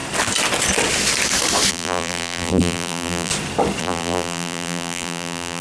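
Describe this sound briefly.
Small metal rings of a chainmail arm guard clinking and rustling against each other as it is handled and flexed on the forearm.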